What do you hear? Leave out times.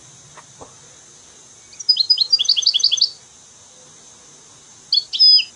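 European goldfinch singing.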